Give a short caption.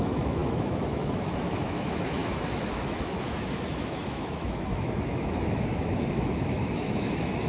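Small sea waves breaking and washing up a sandy beach, a steady surf noise with gentle swells, with wind buffeting the microphone.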